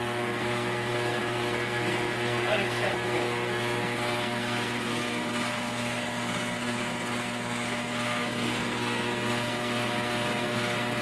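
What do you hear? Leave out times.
Armstrong Magic-Pak heat pump running: a steady, very loud mechanical hum and rush with several constant tones, holding at 92 dB on a sound level meter close to the unit.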